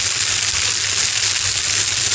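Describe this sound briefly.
Fish sizzling steadily on a hot flat-top grill: a continuous, even hiss with fine crackling as the flesh sears.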